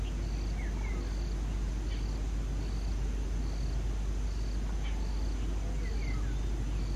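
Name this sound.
cricket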